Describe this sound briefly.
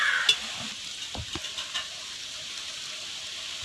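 Steady sizzling hiss from a large pot of biryani masala and water heating over a wood fire, with a few sharp crackles.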